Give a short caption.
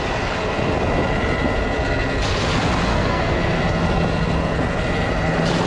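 Volcon Grunt electric off-road motorcycle riding along a dirt trail.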